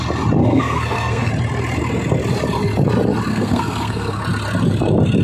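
Sonalika DI 750 RX tractor's diesel engine running steadily as it pulls a trailer loaded with mud.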